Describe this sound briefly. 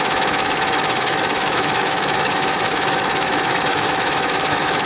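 A small machine running steadily: an even whirring clatter over a constant hum.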